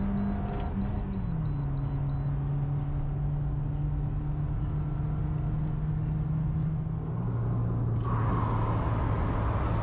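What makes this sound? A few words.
car engine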